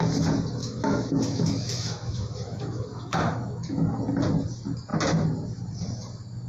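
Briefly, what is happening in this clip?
Kitchenware handling on a gas stove: a wooden spoon knocking against an aluminium saucepan and the pan being moved on the metal grates, about half a dozen sharp separate knocks over a low steady hum.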